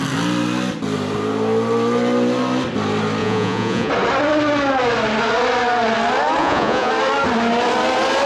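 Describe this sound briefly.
Racing car engines at full throttle, several cars in turn with abrupt cuts between them: revs rising and falling through gear changes.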